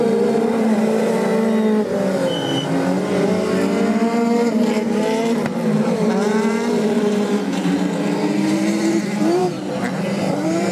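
Several rallycross race cars' engines revving hard as they race together. Their pitches climb and drop repeatedly with throttle and gear changes.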